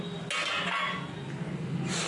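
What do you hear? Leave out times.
Stainless steel kitchen utensils, plates and bowls clattering and clinking as they are handled in a dish rack and on the counter.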